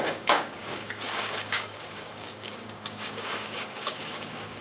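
Sandpaper rustling and rubbing lightly on a steel transfer box shift-linkage shaft, with a few small sharp clicks of the metal part being handled.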